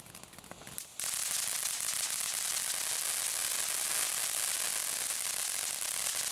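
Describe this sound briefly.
Ground fountain firework spraying sparks.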